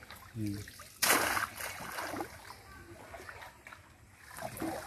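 Pond water splashing as a wet cast net is hauled up out of it: one loud burst about a second in that fades over the next second.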